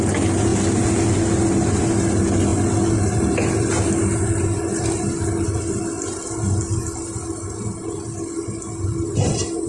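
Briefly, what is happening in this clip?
Fish and onion-tomato masala sizzling steadily in a non-stick frying pan, with a steady low hum underneath and a few light taps of a wooden spatula against the pan.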